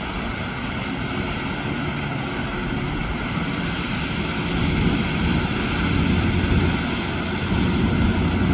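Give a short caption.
Pickup trucks driving through deep floodwater.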